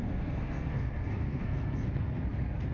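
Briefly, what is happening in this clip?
A deep, steady rumble inside the passenger cabin of an AVE high-speed train running at high speed.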